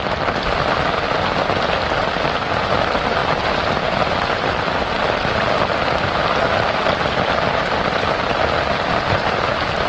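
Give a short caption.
Steady rain falling on a river: an even, unbroken hiss with no thunder or other sounds standing out.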